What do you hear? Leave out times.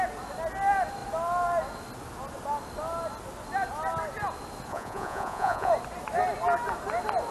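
Distant, indistinct voices of players and spectators calling and shouting across an open soccer field, over a steady low rumble.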